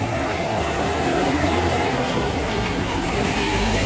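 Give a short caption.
Heavy diesel trucks, among them Hino 500 series trucks, driving past in steady road traffic, with engine noise and tyre rumble throughout.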